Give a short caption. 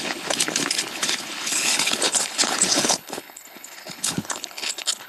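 Footsteps crunching through snow, with rustling and sharp clicks from the camera being handled.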